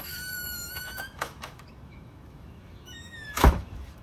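Front door being opened with a long, steady hinge squeal. About three seconds in comes a shorter squeal, then a loud thud as the door shuts.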